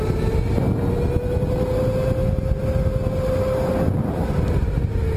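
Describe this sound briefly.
Electric go-kart motor whining under way.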